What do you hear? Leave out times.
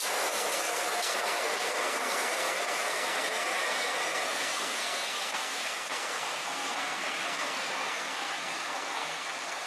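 GWR Hall-class 4-6-0 steam locomotive 4930 Hagley Hall approaching with a train and passing close by.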